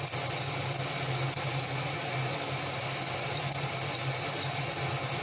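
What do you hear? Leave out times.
Pork cheek slices sizzling in their own fat on a flat electric grill plate, with scattered sharp crackles as the fat spits, over a steady low hum.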